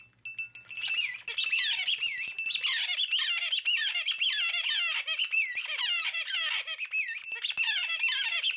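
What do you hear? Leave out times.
Blue-crowned conure calling loudly.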